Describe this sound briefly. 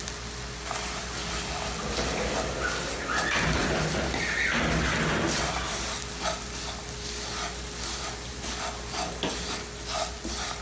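Spatula stirring cassava flour through butter, bacon and nuts in a nonstick frying pan as the farofa toasts, with a faint sizzle underneath.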